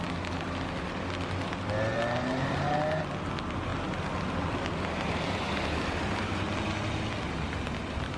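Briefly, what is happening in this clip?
Heavy rain falling.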